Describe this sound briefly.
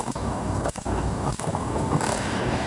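Socket ratchet wrench clicking in repeated short runs as it turns out a bolt on the air-filter housing.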